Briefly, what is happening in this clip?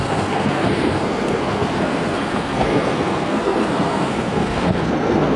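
Fast whitewater river rushing steadily around a kayak, with paddle strokes splashing in the water now and then.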